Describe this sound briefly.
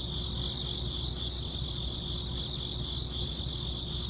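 Crickets chirping in a steady, high, pulsing trill.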